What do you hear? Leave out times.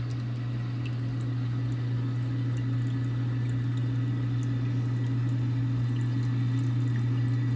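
Steady low hum of a running reef aquarium's equipment, with water moving in the tank.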